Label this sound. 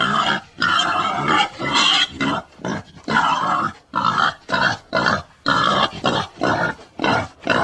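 boar, lion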